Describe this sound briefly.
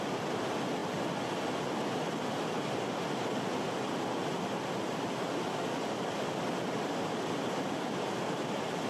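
Waterfall: a steady, even rush of falling water.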